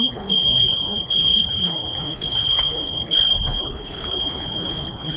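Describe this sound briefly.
Crickets chirping.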